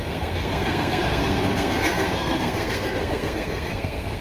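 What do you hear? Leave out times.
Freight cars of a long mixed freight train, mostly covered hoppers, rolling past at speed.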